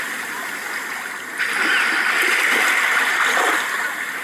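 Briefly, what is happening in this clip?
Small sea waves breaking and washing up a sandy beach.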